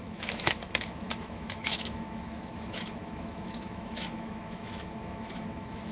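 Crunching of a Lay's fried pickles with ranch potato chip being chewed. A quick run of crisp crackles in the first two seconds thins out to a few later crunches.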